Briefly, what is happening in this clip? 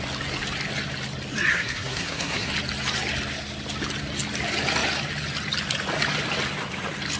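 Water trickling and lapping around a kayak, over a steady low hum.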